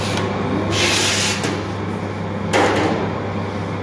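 Metal baking tray loaded with bread dough slid onto a tray-rack shelf: a scraping slide about a second in, then a single clank near the three-second mark, over a steady low machine hum.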